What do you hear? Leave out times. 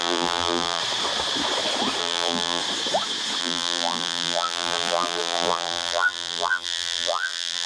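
Water splashing and gurgling in a shallow stream.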